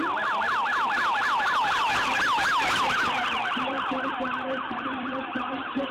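Vehicle siren on a fast yelp, its pitch sweeping up and down about four to five times a second. It is loud at first and fades after about three seconds.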